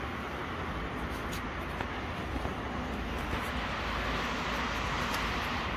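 Steady rumble of nearby street traffic, an even low noise with no distinct passing vehicle.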